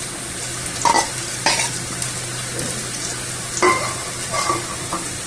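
Onions sizzling steadily in oil in a pressure cooker, with several short knocks as green chillies and tomato pieces are dropped into a stainless-steel mixer-grinder jar.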